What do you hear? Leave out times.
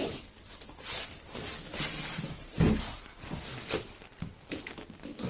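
Long cardboard shipping box being cut and opened by hand with a knife: irregular scraping and rustling of cardboard and tape, with scattered knocks.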